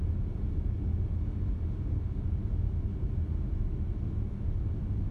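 Steady low background rumble, even throughout, with no distinct clicks, knocks or bubbling.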